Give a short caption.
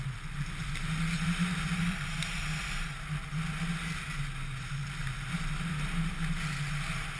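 Skis sliding and carving on packed snow, with wind rushing past a GoPro Hero in its housing on a ski pole. There is a steady low rumble with a hiss above it.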